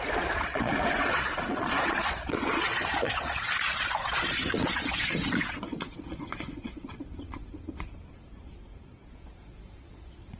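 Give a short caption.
Muddy water splashing and sloshing as a brick-loaded wheelbarrow is pushed through a shallow pond.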